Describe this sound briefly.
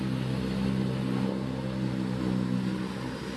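Bombardier Dash-8 Q400's Pratt & Whitney PW150 turboprops running at taxi power: a steady propeller drone with strong humming tones over a rush of air.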